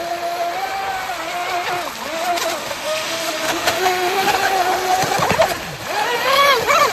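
Brushless motor of an RC speedboat (4074 2250 kV on 6S) running on the water with a steady tone that wavers slightly in pitch. Near the end it sweeps up and back down in pitch twice.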